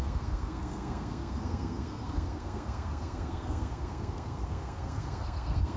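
Wind buffeting the microphone in gusts, with faint bird chirps above it, including a quick run of repeated notes about four and a half seconds in.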